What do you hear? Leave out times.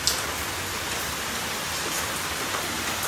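Heavy rain falling steadily, drops striking banana leaves and wet concrete.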